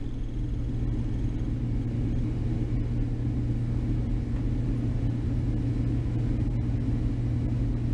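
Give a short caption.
Boeing 767's jet engines at takeoff thrust, heard from inside the cabin: a loud, steady rumble through the takeoff roll, lift-off and initial climb.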